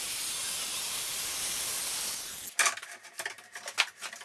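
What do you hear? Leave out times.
Circular saw cutting along the bottom edge of a wooden door, a steady hissing cut, trimming the door down to fit.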